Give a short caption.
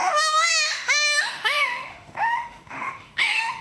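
A dog barking and whining: a string of short, high yips and drawn-out whines that rise and fall in pitch.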